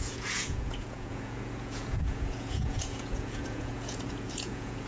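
Soft handling noises from wiping flux off a freshly bonded COF ribbon with a tissue: a short rustle, two low bumps a little after two seconds, a light click and a few faint scratches, over a steady low hum.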